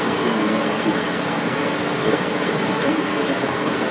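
John Deere 6900 tractor's diesel engine running steadily under load as it pulls a plough through the field.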